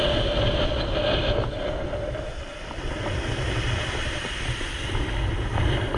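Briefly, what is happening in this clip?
Wind rumbling on the camera's microphone, with a steady hum underneath.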